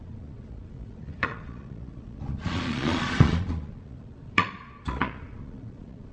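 Kitchen work sounds: a sharp knock, then a rushing noise lasting just over a second, then two more knocks close together, like cupboard doors and kitchenware being handled.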